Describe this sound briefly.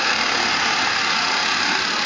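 Radio-controlled monster truck's motors and gears whirring steadily as it drives and pops wheelies on a concrete floor.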